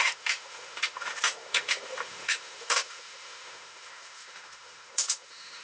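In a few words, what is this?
saw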